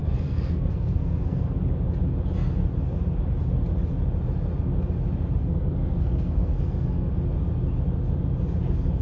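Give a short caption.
Steady low rumble inside the cabin of a moving ET122-1000 diesel railcar, the engine's drone under the running noise of the wheels on the rails, with a few faint clicks along the way.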